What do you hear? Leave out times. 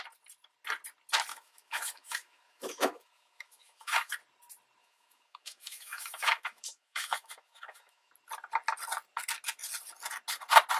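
Paper and card being handled and cut with scissors: scattered rustles and snips.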